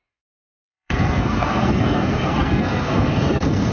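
About a second of silence, then busy city street noise cuts in abruptly and holds steady: road traffic and the voices of a crowd.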